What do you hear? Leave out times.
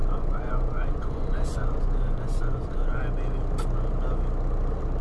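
Steady low drone of a semi-truck's engine heard inside the cab, with faint talking over it.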